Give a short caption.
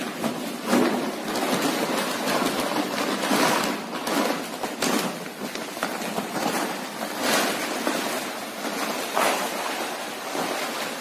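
Plastic bags crinkling as powder is shaken out of them onto a heap: repeated short crackles over a steady hiss.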